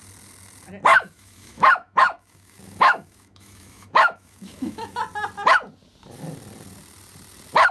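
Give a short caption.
A Pomeranian barking in excitement at a remote-control toy rat: about ten short, sharp barks, spaced irregularly.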